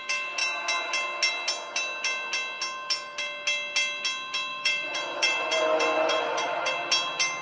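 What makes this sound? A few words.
crossing bell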